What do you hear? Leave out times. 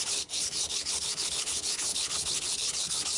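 Masakage kitchen knife being sharpened on a coarse 220-grit whetstone.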